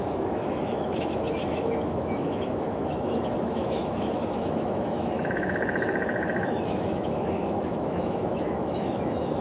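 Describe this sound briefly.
Outdoor nature ambience of small animal calls over a steady hiss.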